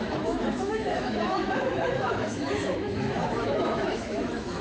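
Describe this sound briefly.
Chatter of a group of people talking at once, overlapping voices with no single voice standing out.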